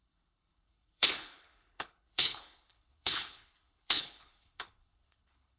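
Four suppressed shots from a .45 ACP 1911 pistol fitted with a Hybrid 46 suppressor, firing subsonic 230 grain full metal jacket rounds, about a second apart, each a sharp report that trails off in echo. A fainter sharp crack follows the first and last shots by a little over half a second.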